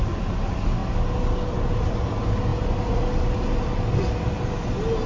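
Steady low rumble of a moving passenger train car, heard from inside the coach. A faint thin tone runs through much of it and wavers near the end.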